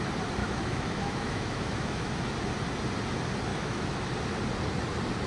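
Steady rush of a cascading mountain stream tumbling over boulders.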